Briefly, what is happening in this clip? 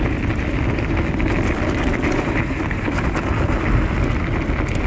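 Diggler DSK kick scooter's tyres rolling over a thin crust of crunchy snow and dirt trail, giving a steady crackling hiss, with a low wind rumble on the microphone.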